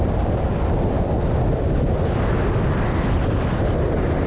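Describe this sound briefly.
Steady rush of wind on the microphone and road noise from a vehicle travelling at speed, without letup.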